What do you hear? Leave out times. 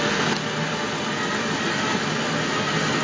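KATO N-gauge 885 series model train running along the track.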